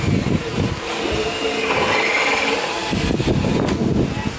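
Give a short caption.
Handheld drill running in short spurts against a wooden header overhead.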